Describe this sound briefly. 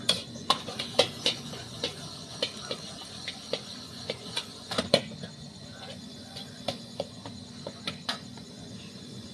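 Fried rice being stir-fried in a wok: a metal utensil clanks and scrapes against the wok in irregular sharp strikes, over a steady hiss.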